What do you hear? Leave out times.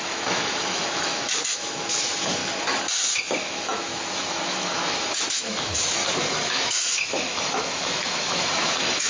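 Flat-plate blister packing machine running through its cycle.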